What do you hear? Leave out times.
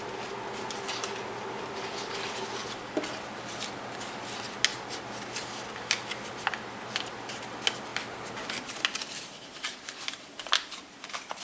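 Origami paper being folded and creased by hand: irregular sharp crackles and taps of the paper, some against the tabletop.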